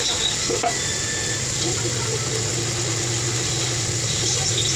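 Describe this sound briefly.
Food cooking in a pan with a steady sizzling hiss while it is stirred.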